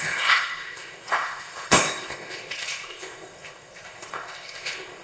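Metal hardware clinking and rattling against the metal basket of a garage storage lift as a steel lifting cable is threaded through a carriage bolt, with a few sharp metallic knocks that ring briefly.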